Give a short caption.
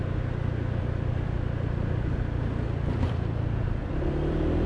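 Honda PCX 125 scooter's single-cylinder engine running on the move, heard from the rider's seat.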